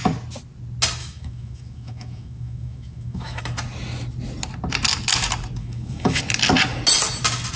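Small metal spacers and nuts clinking against the steel studs and bracket of a brake booster as they are fitted by hand. The light clicks come scattered, with the busiest and loudest clinking around five and seven seconds in.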